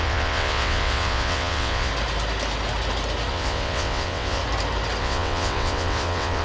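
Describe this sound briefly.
Aristocraft G-scale FA-1 and FB-2 diesel units running on DC power, motors and gears whirring and metal wheels rolling along the track.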